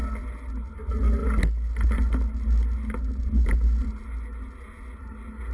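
Heavy wind buffeting on a moving camera's microphone, with scattered knocks and rattles as it travels over a rough forest dirt trail.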